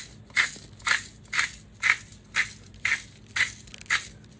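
Hand-twisted Redmond Real Salt grinder crunching coarse sea salt, in short regular strokes about two a second.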